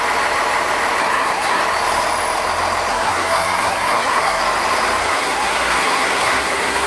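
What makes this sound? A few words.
train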